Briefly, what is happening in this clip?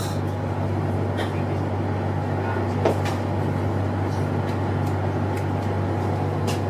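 Steady running noise inside a passenger train car: a constant low hum and rumble with a few faint clicks.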